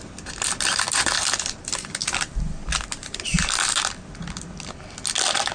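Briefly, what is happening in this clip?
Foil trading-card pack wrappers crinkling and rustling as gloved hands pick up and handle the opened packs, in a series of irregular bursts.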